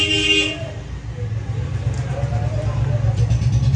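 A vehicle horn toots once, stopping under a second in, over the low rumble of a running engine that grows louder through the rest.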